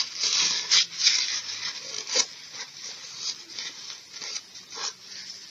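A series of short, faint scratchy strokes: a paper towel rubbing and wiping the rim of a glass jar.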